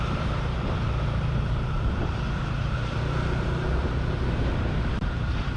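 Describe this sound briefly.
Motorbike engine running steadily while riding, a constant low drone with road noise.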